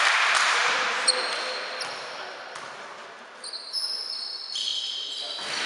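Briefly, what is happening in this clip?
A basketball bouncing on an indoor court.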